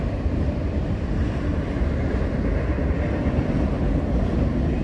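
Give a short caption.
Freight train of autorack cars rolling past, a loud, steady noise of steel wheels running on rail, with a few brief dips in the low rumble.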